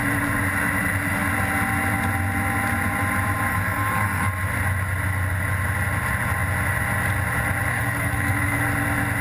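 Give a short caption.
Honda Gold Wing GL1800's flat-six engine running at a steady cruise, its pitch rising and falling slightly a few times, over steady wind and wet-road noise.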